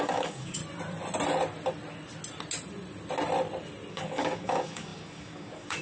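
Metal tongs clicking and clinking against a wire-mesh chili-roasting grill over a gas burner as green chilies are turned: a string of irregular sharp metallic taps.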